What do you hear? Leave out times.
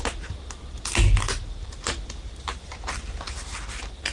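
Plastic shrink-wrap being torn and crinkled off a Blu-ray SteelBook in bursts.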